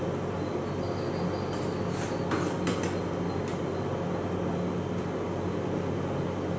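Steady mechanical hum, with a few short scrapes of a metal spatula against a metal cold plate about two to two and a half seconds in, as ice cream base is spread and chopped on it.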